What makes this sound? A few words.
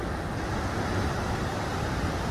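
waterfall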